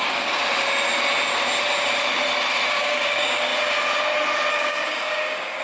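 Electric passenger trains passing on the line: a steady running noise of wheels on rail with a faint whine, fading away near the end.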